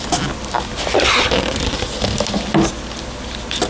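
Hands sliding over a hardcover picture book and opening its cover, with small rubs, taps and rustles and one sharper knock nearly three seconds in.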